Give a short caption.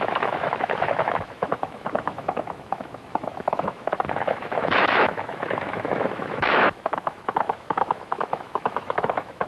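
Hoofbeats of several galloping horses in a dense, rapid patter, with about five gunshots sounding over them at intervals.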